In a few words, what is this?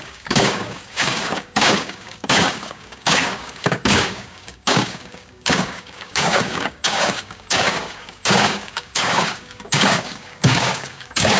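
concrete mixing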